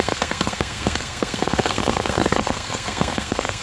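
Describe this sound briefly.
Heavy rain falling steadily.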